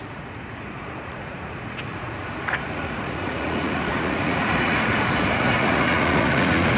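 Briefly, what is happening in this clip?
Twin-engine jet airliner on landing approach passing low overhead.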